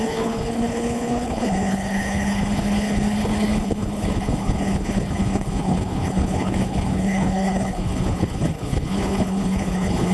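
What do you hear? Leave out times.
Race pickup truck's V8 engine pulling hard at high revs, its note stepping between gears.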